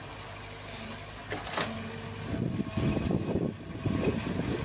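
Kobelco SK03 mini excavator's diesel engine running steadily under hydraulic load, with a brief hiss about one and a half seconds in. From about halfway the bucket digs and scrapes through the soil, a rough crunching over the engine.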